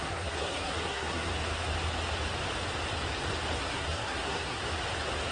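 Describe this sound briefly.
Steady rushing of a flowing stream, with a low rumble underneath.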